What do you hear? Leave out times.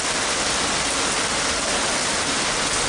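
Steady rain, an even hiss of many drops with no pauses or changes in strength.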